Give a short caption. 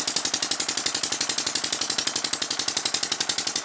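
Single-cylinder stationary diesel engine with a heavy flywheel firing up to drive a tubewell pump.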